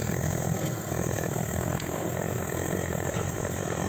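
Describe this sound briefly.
Camp gas burner running steadily under a pot of soup: a continuous low rush of flame.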